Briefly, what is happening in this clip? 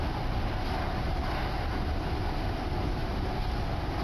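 Steady running noise inside a Kintetsu electric train car at speed: wheels rumbling on the rails, with a faint steady whine over it.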